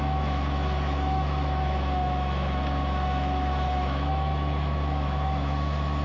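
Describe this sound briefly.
Mini skid steer's engine running steadily, with a steady whine over it.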